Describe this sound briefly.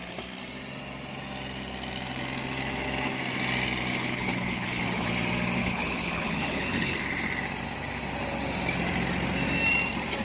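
Diesel engines of Massey Ferguson tractors and an excavator running steadily.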